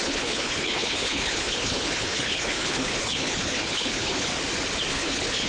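Steady background hiss with faint, short bird chirps repeating about once a second.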